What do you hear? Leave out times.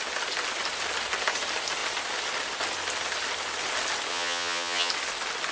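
Steady rain falling: an even hiss with scattered sharper drop ticks.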